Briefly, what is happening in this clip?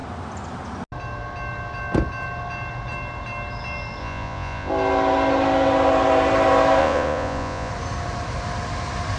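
CSX diesel freight locomotive sounding its horn for a grade crossing: three long chord blasts, the last the loudest. The engine rumble and the crossing bell's steady ringing run underneath as the train draws up to the crossing.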